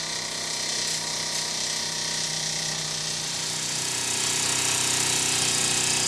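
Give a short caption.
Small oscillating steam engine in a walking-stick handle, run on steam from a small boiler.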